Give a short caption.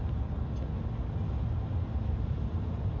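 Steady low rumble of tyre and road noise with wind, heard from inside a moving car.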